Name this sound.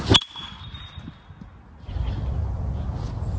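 baseball bat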